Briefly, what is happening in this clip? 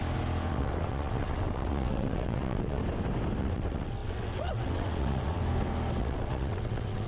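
Engine of a Honda side-by-side utility vehicle running at a steady speed while driving, with wind buffeting the microphone.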